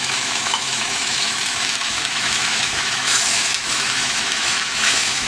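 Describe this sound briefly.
Onion, garlic and freshly added diced tomato sizzling steadily in hot oil in a glazed clay cazuela. A wooden spoon stirs the mixture.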